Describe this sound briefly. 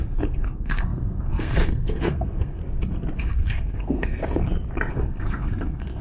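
A person chewing and biting mouthfuls of fried instant noodles with sliced bitter melon, with many short crisp crunches scattered throughout.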